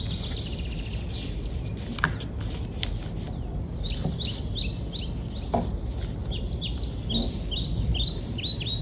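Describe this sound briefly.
Short runs of high bird chirps repeat throughout.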